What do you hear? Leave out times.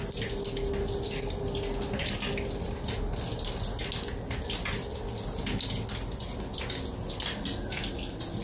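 Water from the watering of gravel-topped potted succulents.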